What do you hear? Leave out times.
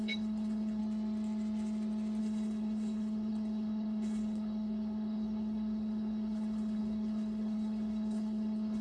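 Steady electric hum with one low, unchanging tone and a few higher overtones from the small motors slowly turning the 3D-printed battleship's turret mounts.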